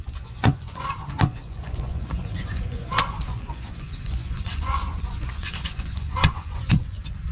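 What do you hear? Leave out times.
Cleaver chopping a raw chicken on a thick wooden chopping block.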